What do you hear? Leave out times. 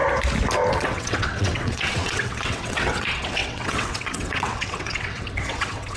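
Bandog puppies eating a wet raw mix of meat and green beans from a metal pan: many quick wet lapping and chewing clicks.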